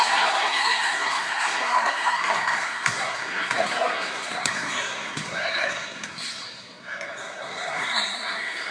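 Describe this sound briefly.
Live basketball game: a ball bouncing on the court among crowd voices and shouts, echoing in a large gym hall, with the noise swelling and easing several times.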